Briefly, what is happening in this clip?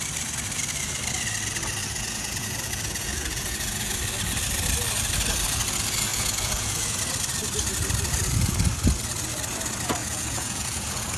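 Wind rumbling on the microphone over a faint wavering whine from a small electric RC rock crawler's motor and gears.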